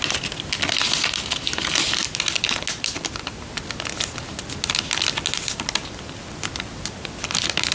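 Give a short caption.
Self-made tissue foil (tissue paper laminated to aluminium foil) crinkling and crackling as it is folded and creased by hand, in several short spells of sharp crackles with quieter gaps between.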